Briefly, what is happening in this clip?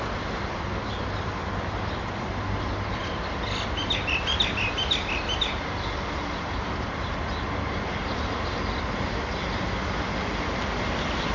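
Pacific National NR class diesel-electric locomotives running as they approach and pass, a steady engine drone that grows slowly louder.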